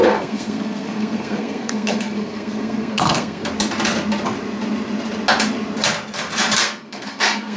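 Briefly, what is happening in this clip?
Handling of cheese-making gear on a table as a pressed cheese is turned in its bottomless plastic form.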